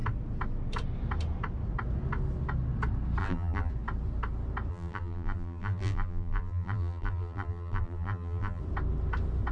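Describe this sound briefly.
Mercedes-Benz Actros truck driving, with a steady engine and road rumble heard from the cab.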